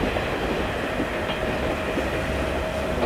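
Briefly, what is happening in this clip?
KiHa 48 diesel railcar train running away down the line: a steady running noise with a few faint clicks from the wheels.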